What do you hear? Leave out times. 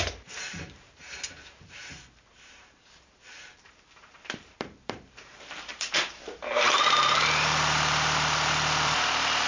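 Irregular knocks and clatter of workshop handling for most of the stretch.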